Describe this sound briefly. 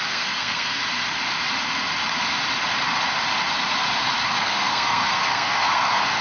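John Deere 6250R tractor's six-cylinder diesel engine working under load as it pulls a seven-furrow reversible plough through stubble.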